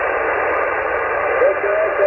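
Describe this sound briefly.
Receiver noise from a Yaesu HF transceiver's speaker on 20 metres, a steady hiss clipped to a narrow voice band.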